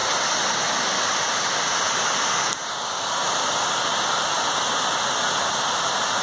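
Waterfall rushing steadily, a constant hiss of falling water, with a short click and a brief dip in level about two and a half seconds in.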